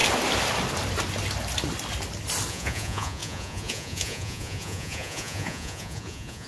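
Ambient sound from a crowded pen of farmed crocodiles: animal noises over a steady hiss, with scattered clicks and knocks, slowly getting quieter.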